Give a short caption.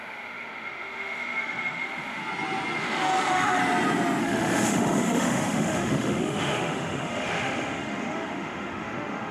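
Airbus A320-233's twin IAE V2500 turbofans at takeoff thrust as the airliner rolls past and lifts off. A whine falls in pitch as it passes.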